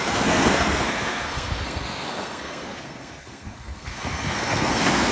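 Small ocean waves breaking and washing up the sand, the surf swelling twice, at the start and again about three and a half seconds in, with some wind noise on the microphone.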